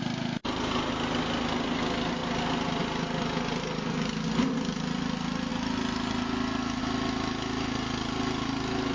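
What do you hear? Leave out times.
Small petrol engine of a four-wheel-drive power barrow running steadily under load.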